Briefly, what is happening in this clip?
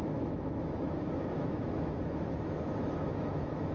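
Steady cabin noise of an airliner in flight: the even rush of engines and airflow heard from a window seat, deep and unbroken.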